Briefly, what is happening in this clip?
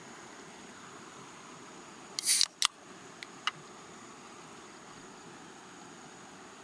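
Steady rush of a small stream over rocks.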